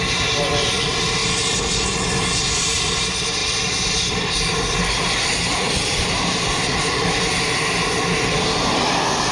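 A motor running steadily and loudly, with a constant multi-tone hum and no change in level.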